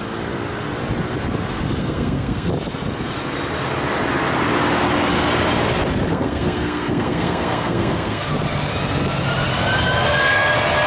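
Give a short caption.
Airbus A320's jet engines spooling up: a steady roar.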